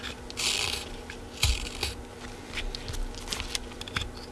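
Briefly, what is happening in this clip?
Folding whittling knife (Flexcut Whittlin' Jack) slicing shavings off a small wooden bee blank.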